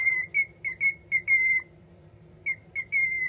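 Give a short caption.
Cockatiels calling.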